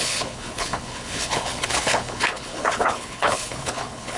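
Pages of a paperback workbook being flipped one after another: about half a dozen brief papery swishes.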